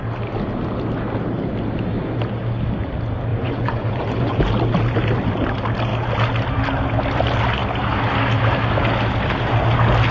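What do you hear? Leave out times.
Ocean water sloshing and splashing against a waterproof GoPro Hero7 camera held at the surface.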